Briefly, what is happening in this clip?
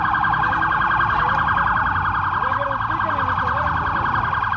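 Police car siren sounding continuously in a fast warble, over a low background rumble.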